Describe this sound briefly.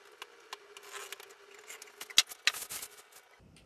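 Packing tape being worked off a cardboard box by hand.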